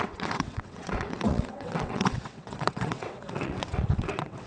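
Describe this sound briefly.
Clothing and a treatment-table cover rustling, with scattered small clicks and creaks, as hands press and shift over a patient's back.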